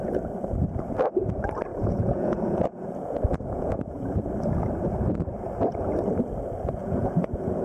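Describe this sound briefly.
Muffled underwater noise picked up by a camera in a waterproof housing: steady water rush and bubbling, with scattered small clicks and knocks.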